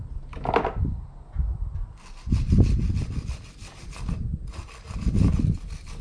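Hand wire brush scrubbing a metal ground connection point in quick back-and-forth strokes, cleaning it to bright bare metal for a good electrical ground. A short scrape comes about half a second in, then two longer bouts of scrubbing.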